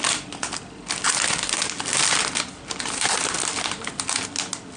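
Metallised plastic crisp bag crinkling as it is handled and turned over in the hands, in irregular bursts that are loudest about two seconds in.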